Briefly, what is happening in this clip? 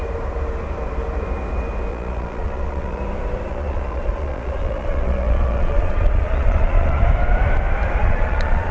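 Airbus A320-232's IAE V2500 turbofan engines with a steady whine.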